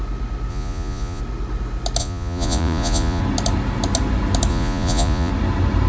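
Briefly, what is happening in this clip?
Computer mouse clicking to turn e-book pages: short sharp clicks at irregular spacing, often in quick pairs or runs.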